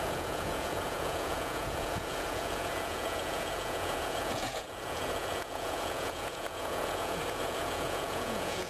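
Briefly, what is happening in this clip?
NS Wadloper diesel-hydraulic railcars idling steadily.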